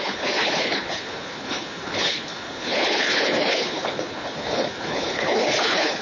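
A model train running on the layout's track: a continuous rattle of wheels on the rails with fine rapid clicks, swelling louder about halfway through and again near the end.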